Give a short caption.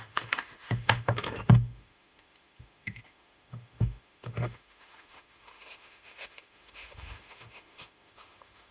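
Small toothbrush scrubbing and scratching, with taps from small parts being handled on a tabletop.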